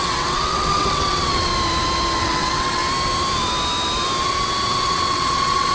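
FPV quadcopter's electric motors and propellers whining at a fairly steady throttle, the pitch wavering slightly up and down, over a rush of wind noise, heard from the camera on the drone itself.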